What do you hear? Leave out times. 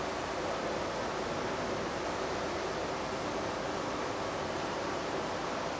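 Factory machinery running: a steady, even rushing noise with a faint hum underneath.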